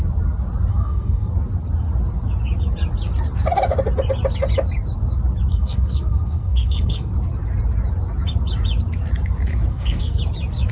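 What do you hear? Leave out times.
Serama bantam rooster clucking softly now and then.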